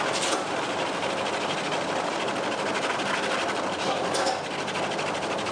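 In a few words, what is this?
machine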